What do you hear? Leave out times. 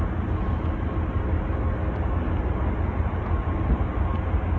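Steady low rumble with a hiss over it, outdoor background noise picked up by the phone, with a faint steady hum running through it.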